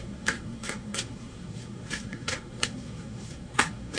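A tarot deck being shuffled by hand: a string of separate, crisp card snaps about two a second, with the loudest near the end.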